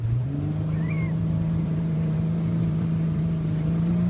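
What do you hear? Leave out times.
Motorboat engine running under way.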